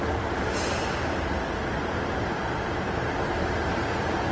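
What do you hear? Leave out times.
Train moving along the station platform: a steady, loud rumble and rush of wheels and running gear.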